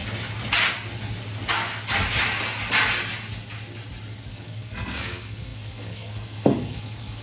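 A fish being cleaned under a running tap on a cutting board: several hissy bursts of splashing and scraping over a steady low hum, and one sharp knock about six seconds in as the knife is set down on the plastic board.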